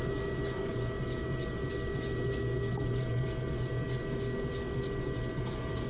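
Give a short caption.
Electric potter's wheel running steadily.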